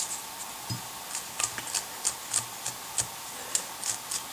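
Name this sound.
brush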